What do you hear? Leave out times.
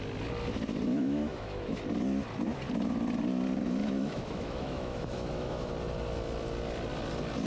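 Dirt bike engine under way on a trail, revving up and easing off over and over as the throttle opens and closes.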